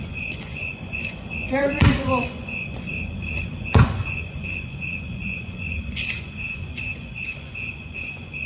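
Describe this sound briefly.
Crickets chirping in a steady, fast, even pulse. There are a few single thuds early on.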